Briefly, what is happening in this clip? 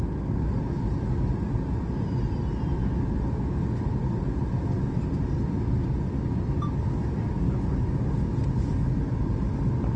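Steady cabin noise of a Boeing airliner in descent: a constant low rumble of engines and rushing air, with a faint steady hum above it.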